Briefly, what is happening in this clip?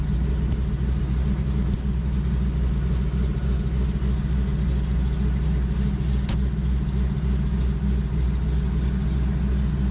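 Single-engine floatplane's piston engine and propeller running steadily as the plane taxis on water, heard from inside the cockpit.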